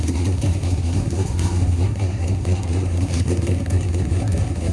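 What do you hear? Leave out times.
An engine running with a loud, steady low drone that holds one pitch throughout.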